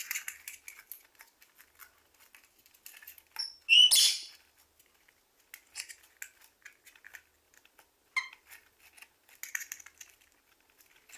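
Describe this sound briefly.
Rosy-faced lovebird chewing and snipping at a cardboard paper-towel tube with its beak.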